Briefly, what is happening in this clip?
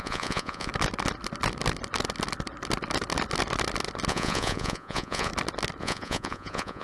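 Bicycle riding along a rough tarmac path, picked up by a camera mounted on the bike: steady tyre and road noise with constant fast rattling and clicking.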